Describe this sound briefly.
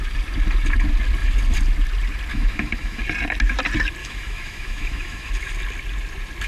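A shallow rocky creek trickling, with footsteps sloshing and crunching over the wet stones of the streambed. A few short low thumps stand out.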